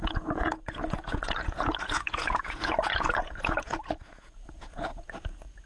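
Water sloshing and bubbling against a camera held just under the surface, full of quick knocks and pops that thin out over the last couple of seconds.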